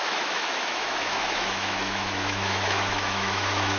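Whitewater rapids rushing over rocks, a steady, full roar of water. A steady low hum sits underneath from about one and a half seconds in.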